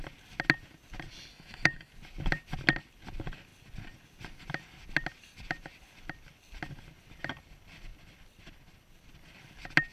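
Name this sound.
camera mount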